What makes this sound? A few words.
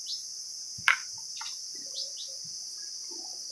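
insects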